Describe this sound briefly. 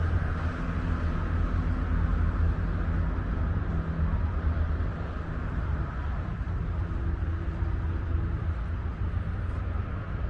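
Steady low rumble of distant road traffic, with engine tones rising and fading as vehicles pass.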